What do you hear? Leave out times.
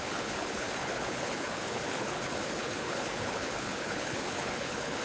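Mountain brook spilling over a small rocky cascade: a steady rush of water.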